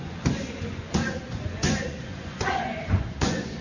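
Strikes landing on Muay Thai pads: five sharp smacks in a steady series, about three-quarters of a second apart.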